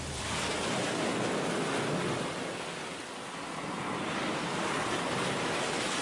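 Ocean surf breaking and washing up a sandy beach, a steady hiss of waves that swells about a second in, ebbs near the middle and swells again toward the end.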